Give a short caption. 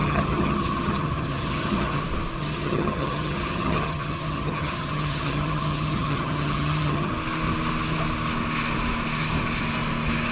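Motor of a small rigid inflatable boat running steadily at speed, with water spray hissing along the hull and wind buffeting the microphone.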